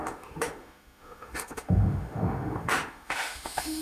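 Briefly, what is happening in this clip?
Handling noise on a tabletop: irregular clicks, taps and knocks as hands move objects about.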